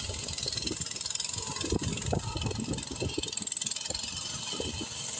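Homemade trike's walk-behind-tractor engine running at low revs, with an uneven low pulsing.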